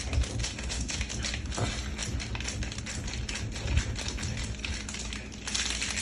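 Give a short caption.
Block of cheese being grated on a stainless-steel box grater.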